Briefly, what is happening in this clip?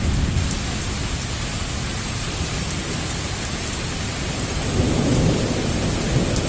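Steady rain with rolling thunder.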